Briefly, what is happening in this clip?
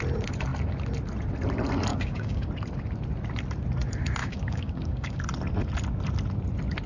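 Mute swans dabbling for grain with their bills in shallow water.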